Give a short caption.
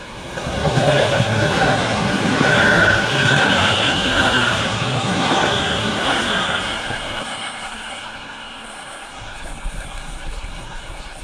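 Hamburg S-Bahn class 474 electric train running past on a curve.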